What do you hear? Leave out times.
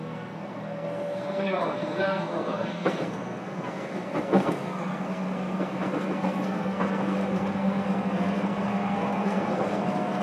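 JR Kyushu 813 series electric train heard from inside its motor car KuMoHa 813-204. The traction inverter and motors whine in several tones that climb in pitch together as the train accelerates, with sharp clicks from the wheels over rail joints.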